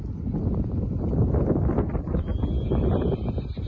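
Wind buffeting the microphone: a loud, low, ragged rumble that builds over the first second and keeps gusting.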